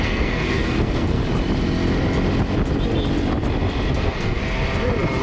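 Wind rushing over the microphone while riding a Honda CRF 250 Rally motorcycle, its single-cylinder engine running steadily underneath.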